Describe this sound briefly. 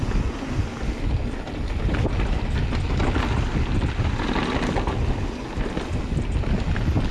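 Mountain bike descending a dirt and stony trail at speed: knobby tyres crunching over dirt and stones, with frequent small knocks and rattles from the bike, under heavy low wind noise on the microphone.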